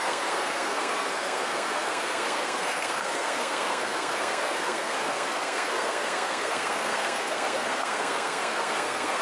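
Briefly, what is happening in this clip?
Steady rushing of running water, an even hiss with no let-up.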